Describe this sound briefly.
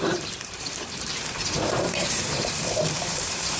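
Pad thai noodles and egg frying in a wok: a steady sizzle with a metal spatula scraping and knocking against the pan.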